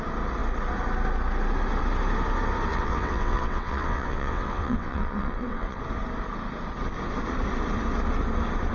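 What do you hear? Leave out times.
Go-kart engine heard from onboard at race pace, its pitch repeatedly rising and falling as it accelerates and lifts through the corners, with the engines of the karts just ahead mixed in and wind rush on the microphone.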